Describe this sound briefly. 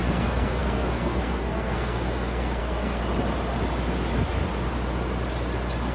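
Street traffic noise with a steady low engine drone, from a diesel coach bus idling at the curb.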